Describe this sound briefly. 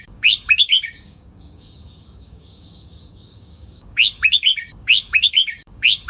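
Red-whiskered bulbul singing.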